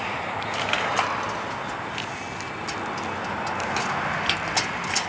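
Steady background traffic noise, with a few light ticks about half a second in and a quick run of sharp clicks near the end from a steel tape measure handled against a ribbed metal roofing panel.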